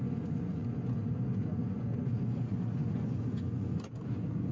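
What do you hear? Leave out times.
Steady running rumble of a JR Kyushu 783 series limited express electric train moving slowly, heard from inside behind the front window.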